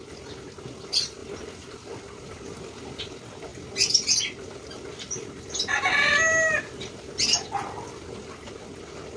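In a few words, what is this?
bird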